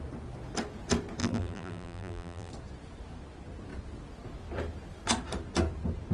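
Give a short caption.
A new metal toggle latch on a sandblasting cabinet's sheet-metal door being unlatched and latched again: two clusters of sharp metallic clicks and clacks.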